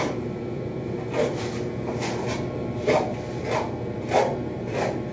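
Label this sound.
scraping tool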